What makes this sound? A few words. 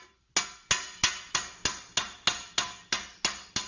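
hammer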